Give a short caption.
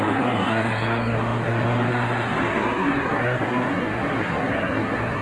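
Steady engine hum and road noise of a car driving along a suburban street.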